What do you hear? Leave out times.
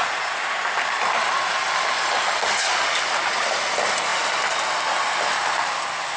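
Coach buses passing on a highway: engine and tyre noise.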